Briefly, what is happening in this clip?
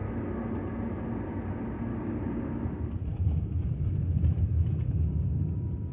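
Steady road and engine rumble inside the cabin of a moving 2019 Ford Transit van.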